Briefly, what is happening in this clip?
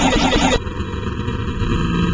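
Heavily distorted, effects-processed audio.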